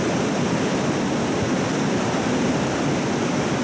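Swollen mountain river in flood, muddy water rushing steadily at full force.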